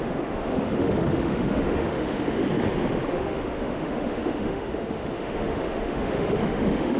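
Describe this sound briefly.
Small surf waves breaking and washing onto the beach, with wind buffeting the microphone.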